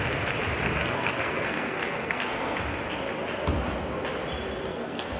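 Table tennis balls clicking off tables and bats, scattered and irregular, over the steady background noise of a large sports hall.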